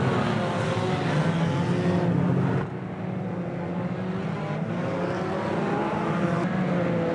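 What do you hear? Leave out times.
Many banger racing cars' engines running and revving together, their pitches rising and falling over one another as the cars race and barge into each other on a shale track.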